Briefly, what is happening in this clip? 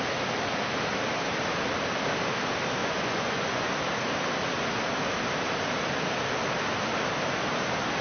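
Rushing white water of a rocky mountain creek, a steady, even rush.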